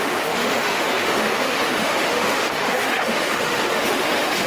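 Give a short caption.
Rocky forest stream rushing steadily, an even water noise throughout.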